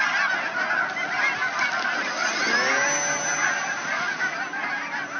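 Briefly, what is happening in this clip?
A large flock of geese honking continuously, a dense jumble of calls.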